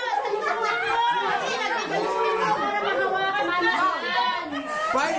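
Several people talking and calling out over one another: lively party chatter from a group of guests.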